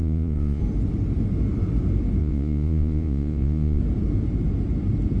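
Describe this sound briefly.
Boeing 757-200 airliner in flight, heard from inside the cabin: a steady, even roar of its twin jet engines and the rushing air, with a faint high tone held throughout.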